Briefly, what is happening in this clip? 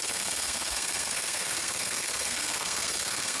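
Teeth-cutting machine chiselling teeth into round chainsaw file blanks: a loud, rapid, steady mechanical hammering.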